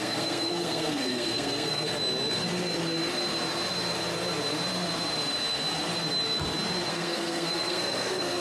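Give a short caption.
Eureka NEU180B Power Speed bagless upright vacuum running over carpet, with a steady high motor whine and a lower hum that wavers up and down in pitch as it is pushed back and forth.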